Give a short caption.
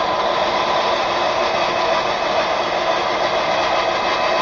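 HO-scale model diesel locomotives running slowly along the layout track: a steady mechanical hum with a thin, even whine through it.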